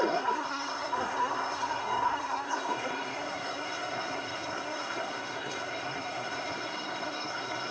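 Sharp LMV-50 turret milling machine running with a steady whine as a 43/64-inch drill bit cuts through 6061-T6 aluminum, enlarging a pilot hole. A faint tick comes about every three seconds.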